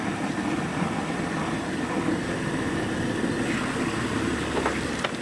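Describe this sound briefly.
Graco Magnum X5 airless sprayer's electric pump running as water is flushed through the spray gun into a bucket.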